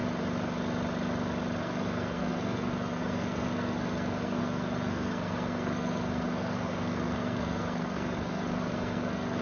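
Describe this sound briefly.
Cine film projector running, a steady whirring hum that does not change.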